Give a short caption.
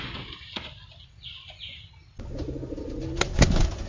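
Fancy pigeons in a cage.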